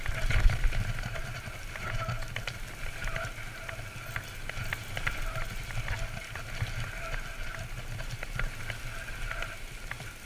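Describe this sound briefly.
Trek Fuel EX 8 full-suspension mountain bike ridden fast down a dirt trail, its tyres rolling over earth and stones with constant rattling and clattering from the bike over the bumps, and wind rumbling on the microphone.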